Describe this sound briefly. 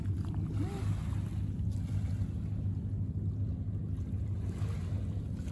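A boat engine drones steadily and low with a constant hum, over small waves washing on a pebble shore.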